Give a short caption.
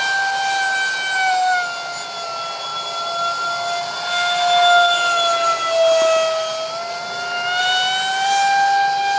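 The twin electric ducted fans of a Freewing Su-35 RC jet (5-blade rotors, 2600kv motors on 6S) give a loud screech with a stack of overtones.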